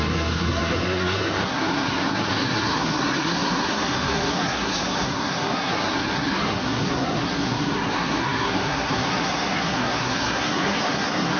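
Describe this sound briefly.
Diesel engines of heavy lorries running as articulated trucks pull slowly round a roundabout one after another, over steady road traffic noise.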